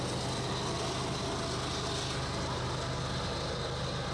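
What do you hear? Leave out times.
A coal train's hopper cars rolling past at speed with a steady rumble and wheel noise.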